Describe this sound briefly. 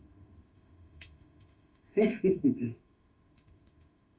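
Sunflower seed shells being cracked between the teeth and picked apart by the fingers.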